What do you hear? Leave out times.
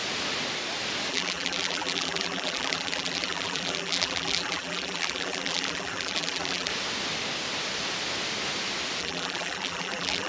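La Fortuna Waterfall pouring into its pool, a steady, unbroken rush of falling water.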